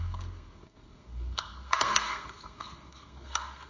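Precision screwdriver turning out a small screw from a laptop circuit board: a handful of light metallic clicks and ticks, the loudest cluster about halfway through.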